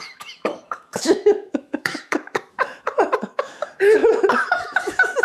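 Two men laughing hard in quick broken bursts, mixed with coughing.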